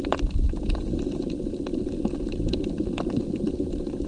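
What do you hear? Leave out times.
Underwater sound on a shallow reef, as picked up by a submerged camera.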